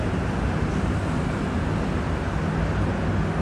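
Steady low rumble of outdoor city background noise, with a faint continuous hum and no distinct events.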